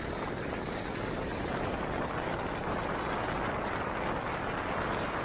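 Steady rushing wind and road noise of riding a motorcycle, with no clear engine note and no sudden sounds.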